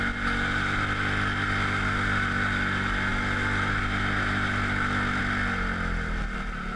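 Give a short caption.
TGB Blade 550 quad's single-cylinder four-stroke engine running under way over a rough track, its pitch falling and rising with the throttle, over a steady rush of tyre and wind noise.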